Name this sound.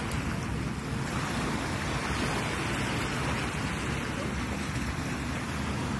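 ambient noise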